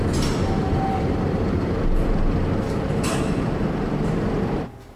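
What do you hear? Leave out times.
Lift car running.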